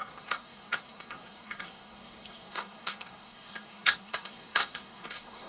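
Irregular small clicks and taps from a replacement module being worked into a transistor radio's metal chassis, its pins being lined up with the holes in the board. A faint steady hum runs underneath.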